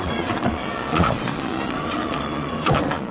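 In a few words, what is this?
footsteps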